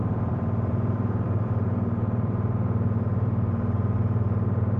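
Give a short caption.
Cozy MKIV canard airplane's pusher engine and propeller at full takeoff power during the takeoff roll, heard inside the cockpit.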